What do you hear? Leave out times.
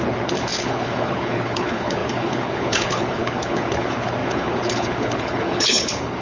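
Light metallic clicks and scrapes of a screwdriver tip working a steel axle C-clip loose inside an open rear differential, over a steady background hum.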